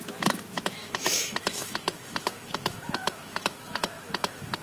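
CPR training manikin clicking under rapid chest compressions: faint, quick, regular clicks, several a second, as the chest is pressed down and released.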